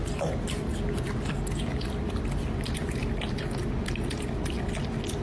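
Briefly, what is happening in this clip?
Piglet chewing food with open-mouthed wet smacking, many quick clicks of the mouth through the whole stretch.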